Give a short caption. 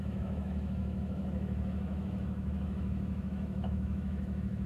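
Large diesel truck engine idling steadily with an even low hum.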